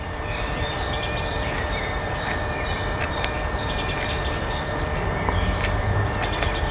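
Outdoor woodland ambience picked up by a camera microphone: a steady low rumble with a faint constant hum and scattered faint bird chirps.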